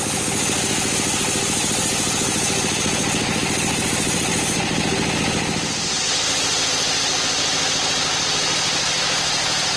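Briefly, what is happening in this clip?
Band sawmill running steadily, its blade sawing through a teak log, with the continuous hum of the mill's drive.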